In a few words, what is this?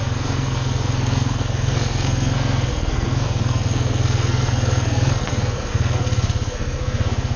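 ATV engine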